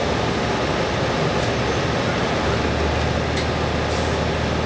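Cabin noise inside a 2022 New Flyer XDE60 articulated diesel-electric hybrid bus: steady drivetrain and road noise. A low, steady hum sets in about halfway through, and there are a couple of brief clicks.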